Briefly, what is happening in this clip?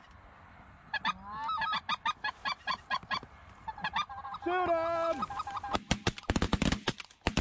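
Geese honking and clucking in rapid, high-pitched calls as a flock works over the decoys.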